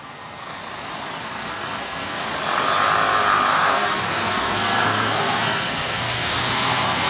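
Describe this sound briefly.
Street traffic noise: a motor vehicle's engine hum grows louder and fades again as it passes, over a steady hiss of traffic.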